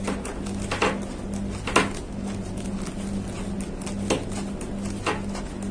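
Knitting needles clicking faintly as rows are knitted, a few sharp clicks at irregular intervals, over a steady low hum.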